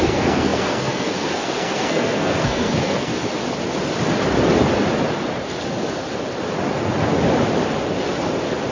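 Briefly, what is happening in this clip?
Ocean waves breaking and washing in.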